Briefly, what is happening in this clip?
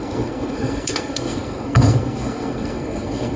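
Hand assembly of a rotary hammer's tool holder and gear housing: scattered metal clicks, clinks and knocks as parts are fitted.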